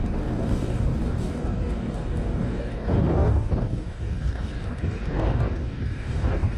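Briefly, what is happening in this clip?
Wind buffeting the microphone.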